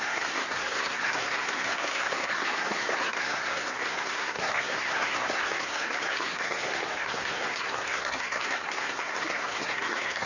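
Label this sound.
applause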